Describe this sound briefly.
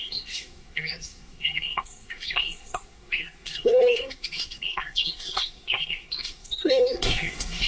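Birdsong used as a soundtrack: many short, high chirps and quick trills in dense succession.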